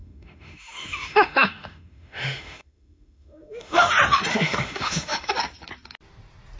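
Young child laughing hard in a rapid run of giggles for about two seconds, starting about three and a half seconds in. Before it come a couple of short, sharp breathy sounds.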